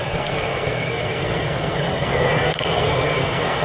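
Steady murmur of a ballpark crowd, with one sharp crack of a wooden bat hitting the pitch about three-quarters of the way through.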